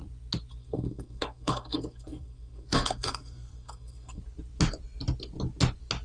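Scattered sharp plastic clicks and taps as a plastic pry pick works along the clipped plastic top cover inside a Huawei P40 Pro, popping its catches loose. The loudest click comes about three seconds in, with more near five and six seconds.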